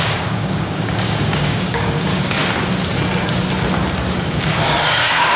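Steady low hum and hiss of an old film soundtrack, with a few faint ticks and a louder rushing noise about four and a half seconds in.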